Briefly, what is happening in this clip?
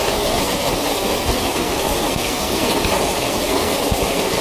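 Steady rain, an even hiss of falling water.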